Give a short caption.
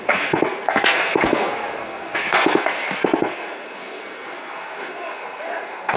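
Gunfire in a firefight.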